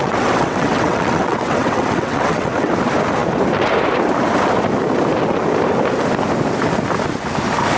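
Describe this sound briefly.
Steady rush of wind and road noise from a car driving along a mountain road, with wind buffeting the microphone.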